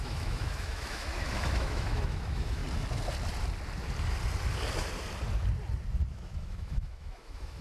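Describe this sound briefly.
Sea waves washing over and breaking against a rocky shore, with wind buffeting the microphone in a constant low rumble.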